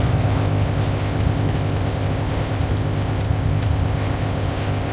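Boat motor running at a steady speed, a low even hum.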